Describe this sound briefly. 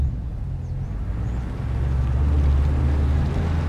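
A steady low engine rumble.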